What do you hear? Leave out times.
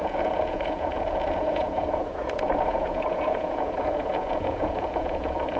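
Steady mechanical hum and low rumble of an engine or motor.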